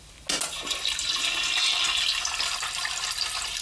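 A toilet flushing: a sharp click of the flush handle about half a second in, then a steady rush of water.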